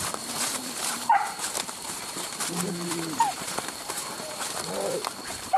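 Several people and leashed dogs walking on a leaf-littered path: scattered soft footfalls. Three short, high calls that bend downward stand out, the loudest near the end, with two lower drawn-out calls in between.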